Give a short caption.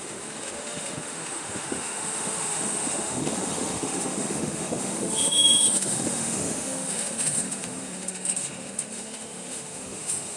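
Road traffic and wind noise heard on the move along a town street.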